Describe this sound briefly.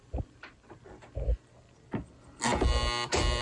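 American Flyer pre-war Pacific toy steam locomotive buzzing under power without moving.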